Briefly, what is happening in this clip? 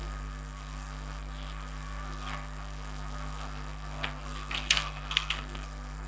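Steady electrical mains hum, with a few brief faint clicks and knocks scattered through it.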